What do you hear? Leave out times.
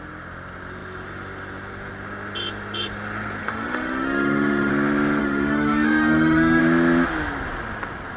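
Motorcycle engine running under way from the rider's seat.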